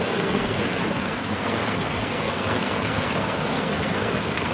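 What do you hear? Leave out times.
Steady rush of water from a waterfall and the rocky river below it: an even rushing noise with no pitch.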